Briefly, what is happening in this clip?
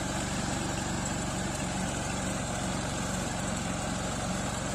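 Walk-behind rice reaper's small air-cooled single-cylinder engine running steadily while the machine cuts standing rice, with a constant high hiss over the engine note.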